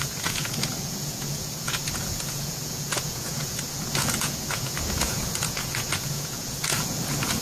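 Plastic pieces of a four-layer Super Square star mix twisty puzzle clicking irregularly as its layers are turned by hand, with a couple of louder clicks about halfway through and near the end.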